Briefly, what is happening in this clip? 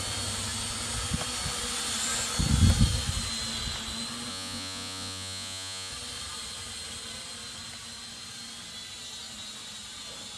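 Small quadcopter drone hovering and flying, its propellers giving a steady high-pitched whine that wavers slightly in pitch as it manoeuvres.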